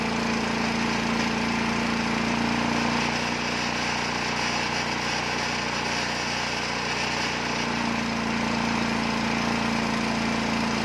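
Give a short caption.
Portable bandsaw mill running steadily as its blade saws lengthwise through a hardwood log.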